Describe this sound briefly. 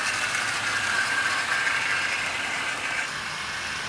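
00 gauge model trains running on the layout's track: a steady whir of motors and wheels on the rails.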